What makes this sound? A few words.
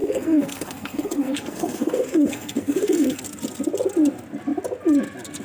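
pigeon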